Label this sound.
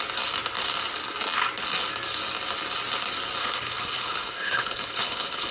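welder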